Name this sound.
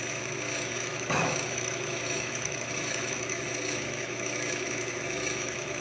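wood lathe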